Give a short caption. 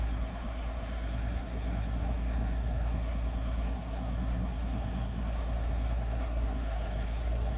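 John Deere compact utility tractor's diesel engine running steadily as the front loader carries a barrel of dirt, getting a little louder as the tractor comes closer.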